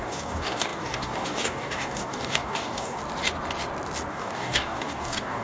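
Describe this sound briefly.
Glued black gasket strip being peeled by hand off a plastic speaker mount, the heat-softened adhesive letting go in many small irregular crackles and ticks over a faint steady hiss.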